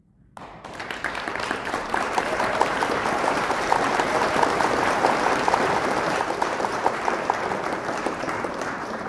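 Audience applauding: clapping breaks out suddenly under half a second in after a brief silence, holds steady with a few sharper individual claps standing out, and begins to die away near the end.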